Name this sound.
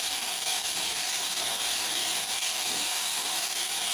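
machine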